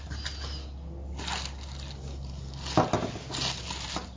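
Cardboard box and plastic packaging being handled, rustling and crinkling in short bursts, with one sharper clack about three seconds in.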